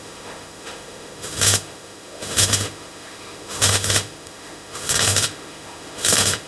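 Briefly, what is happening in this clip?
Stick arc welding in short bursts.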